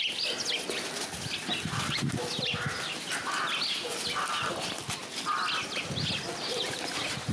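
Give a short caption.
Small birds chirping repeatedly in short high notes.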